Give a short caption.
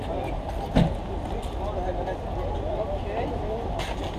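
Street ambience.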